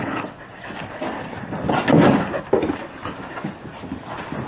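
Six-week-old puppies scuffling and rustling inside a fabric play tunnel, with a louder scuffle about two seconds in.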